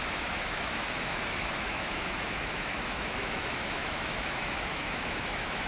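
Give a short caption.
Waterfall and fast river water rushing, a steady even roar of falling water.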